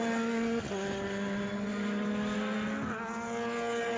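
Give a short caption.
BRDC British Formula 3 single-seater race cars at speed, the engine note loud throughout. The pitch climbs under acceleration and drops in quick steps at each upshift, swelling and fading as cars pass.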